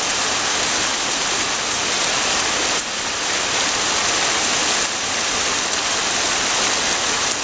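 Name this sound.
rain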